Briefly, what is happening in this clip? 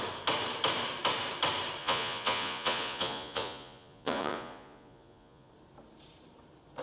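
Hand hammer striking the steel of a combine's operator platform while parts are knocked loose: a single blow.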